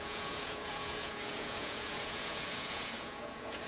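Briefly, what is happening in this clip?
Motorized Lego Technic tricycle running, its small electric motor and plastic gears giving a hissing whir.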